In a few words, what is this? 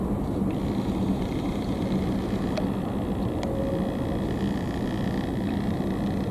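background rumble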